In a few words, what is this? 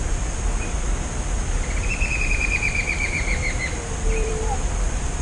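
outdoor ambience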